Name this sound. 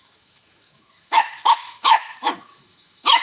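dog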